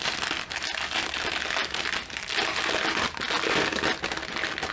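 Thin clear plastic packaging crinkling and rustling in continuous irregular crackles as hands pull a bag of diamond painting drills out of it, loudest around the middle.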